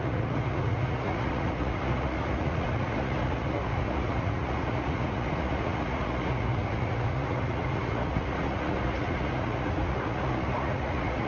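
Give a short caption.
Hankyu 3000 series electric train (set 3062F) running along the line: a steady rumble of wheels and running gear with a low hum that swells and fades.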